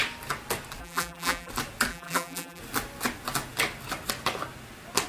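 A tarot deck being shuffled by hand: a quick, irregular run of card clicks and slaps, about four a second, with a short lull near the end.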